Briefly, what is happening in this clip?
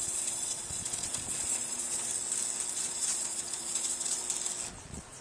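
Electric arc welding on a steel-bar grill frame.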